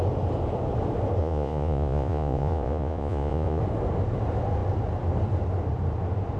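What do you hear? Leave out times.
A train running on the tracks: a steady, even rumble.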